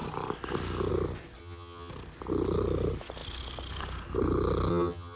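Orange-and-white barn cat purring while being petted, the purr swelling and fading in three or four phases with its breathing.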